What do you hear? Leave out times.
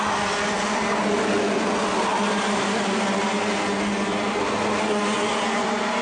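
Several Junior TKM two-stroke racing kart engines running on the circuit, their pitch rising and falling as the karts brake and accelerate through the corners.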